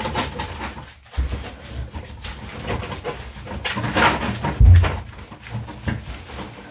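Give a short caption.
A soapy, wet Yorkshire terrier being scrubbed by hand in a bathtub: rubbing of wet fur, scuffs of the small dog moving in the tub, and one sharp thump.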